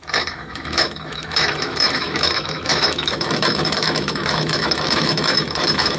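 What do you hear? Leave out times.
Restored chain-driven two-speed hand drill being cranked.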